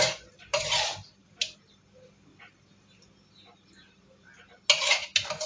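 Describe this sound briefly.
Spatula scraping and knocking against a wok as cooked rendang is scooped out into a bowl.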